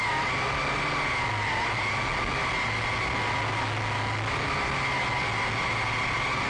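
Quadcopter's electric motors and propellers running, heard loud and close from the camera riding on it: a steady buzzing whine whose pitch wavers slightly as the throttle shifts.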